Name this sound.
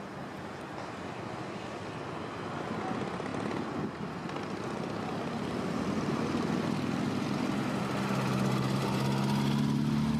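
rally car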